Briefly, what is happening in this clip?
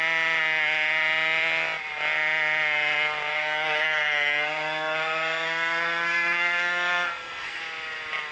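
Twin McCulloch 5.3 cubic-inch two-stroke engines, converted chainsaw motors, pushing a vintage kart at race speed. Their pitch climbs on long pulls and drops as the throttle is lifted for corners.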